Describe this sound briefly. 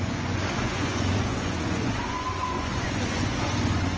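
Wall-of-death motorcycle running steadily as it circles the wooden drum.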